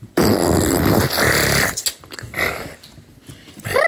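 A child making a loud, rough blowing noise with the mouth right up against the microphone, lasting about a second and a half, followed by a sharp click.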